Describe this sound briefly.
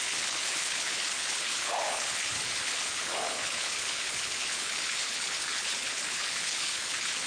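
Rain falling steadily on roof tiles and a tiled patio, a constant hiss.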